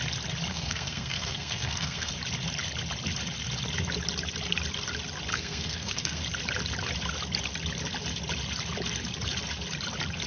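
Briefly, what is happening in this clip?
Steady trickle of running water, unbroken and even.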